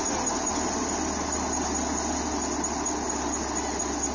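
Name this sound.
thresher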